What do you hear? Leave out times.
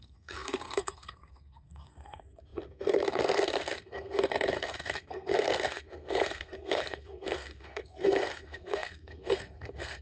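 Close-miked mouth sounds of a person biting into and chewing a hard block of charcoal: rapid crisp crunches and crackles.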